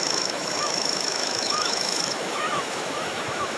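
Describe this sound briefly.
Grasshopper warbler reeling.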